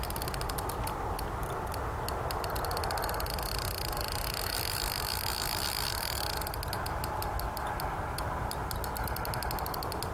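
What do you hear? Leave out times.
Fishing reel drag ticking as a hard-fighting hooked fish pulls line off.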